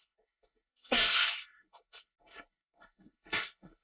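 A steel angle-iron frame piece clanks and scrapes as it is set against a wooden tabletop, with a short ringing burst about a second in, followed by several light knocks.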